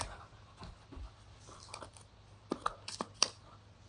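Cardboard phone box and its packaging being handled as the phone is lifted out of its tray: a sharp click just after the start, then a cluster of clicks and rustles about three seconds in.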